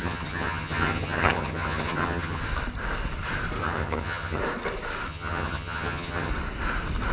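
Mountain bike racing down a rough downhill trail: tyres on dirt and the chain and frame clattering with irregular knocks over the bumps, over a steady low rumble of wind on the microphone.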